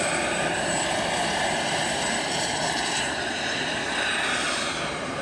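Turbine-powered scale model Mi-24 Hind helicopter in flight: its turbine engine whines steadily in several high, level tones over a rushing noise.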